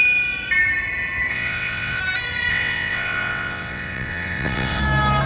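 Two-tone emergency siren (Martinshorn) of police vehicles driving past, its pitch stepping back and forth between two notes; a vehicle engine passes close about four and a half seconds in.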